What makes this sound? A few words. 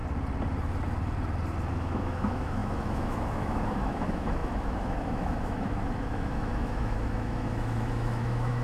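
motorcycle engine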